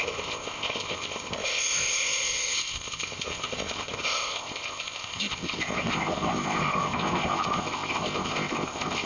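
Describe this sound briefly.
Scuba diver's regulator breathing heard underwater: bubbling exhaust bursts.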